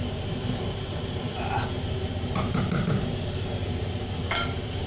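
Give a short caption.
Wooden spoon stirring diced meat in a large aluminium cooking pot so it doesn't stick, with a few clinks and knocks against the pot over steady background noise.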